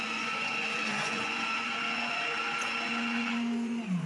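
Coffee vending machine dispensing a drink into a paper cup, its mixing motor running with a steady hum over a hiss, then slowing and stopping near the end.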